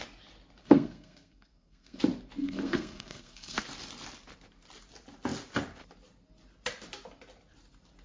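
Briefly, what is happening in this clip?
Clear plastic packaging bags crinkling and rustling as they are handled, with scattered sharp clicks of scissors cutting the plastic cable ties on the packed detector parts.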